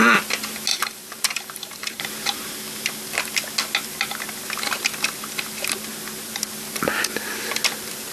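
Light, irregular clicks and taps of hard plastic toy parts as a small ranger figure is handled and fitted against a Power Rangers Samurai megazord toy.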